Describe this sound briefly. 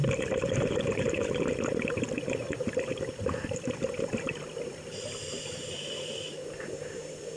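Scuba breathing through a regulator, heard underwater.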